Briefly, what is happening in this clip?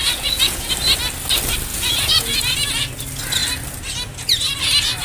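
A flock of caged zebra finches calling: a dense, continuous chatter of short, overlapping chirps, with wings fluttering among them.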